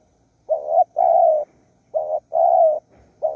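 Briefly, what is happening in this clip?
Spotted dove cooing: short low coos repeating steadily in close groups.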